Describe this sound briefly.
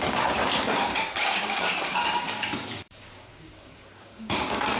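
Hollow plastic toy bowling pins knocked down on a wooden tabletop, clattering and rolling.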